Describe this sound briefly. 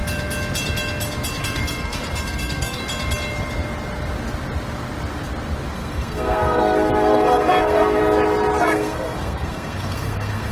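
Railroad crossing warning bell ringing rapidly and evenly.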